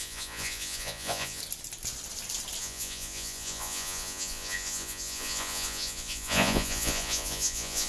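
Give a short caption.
Steady patter of rain on rocks and gravel.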